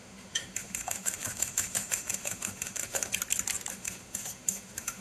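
A metal fork beating raw eggs in a mixing bowl, clinking rapidly against the bowl's sides; the whisking starts about half a second in.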